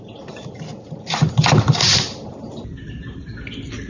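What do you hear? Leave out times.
Close-up eating sounds: bites and chewing of oat pancake.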